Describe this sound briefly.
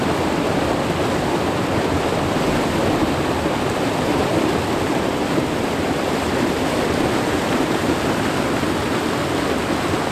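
Fast mountain stream rushing and splashing over boulders, a steady rush of whitewater recorded close to the water.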